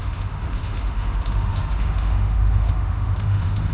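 Shimano spinning reel being cranked to wind fishing line onto its spool from a line winder: irregular light ticks and clicks over a steady low hum.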